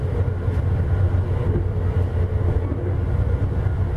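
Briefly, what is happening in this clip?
Steady rumble of an Amtrak passenger train under way, heard from inside its rear car: wheels running on the rails and the car's running noise, with a faint steady hum above it.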